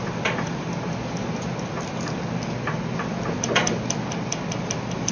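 Dry-erase marker writing on a whiteboard: a run of short, high squeaky ticks, sparse at first and then several a second from about two seconds in, with a louder tap about four seconds in.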